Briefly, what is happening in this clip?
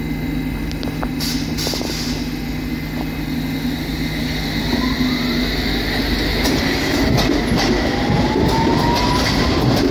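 London Underground S Stock train (Bombardier Movia) pulling away: its traction motors whine, rising in pitch as it gathers speed, with rapid wheel clicks over the rails. It grows louder.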